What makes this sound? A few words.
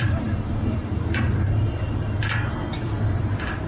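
sailboat rigging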